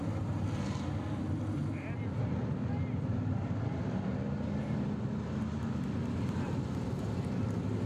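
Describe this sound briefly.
Engines of a pack of dirt-track modified race cars running steadily at low speed as the field circles together, with voices heard over them.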